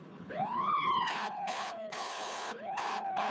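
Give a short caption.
FDNY fire truck responding with a mechanical siren that repeatedly winds up quickly and coasts down slowly in wails.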